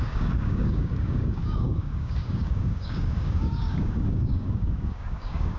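Wind buffeting the camera's microphone outdoors: a loud, uneven low rumble that drops away near the end.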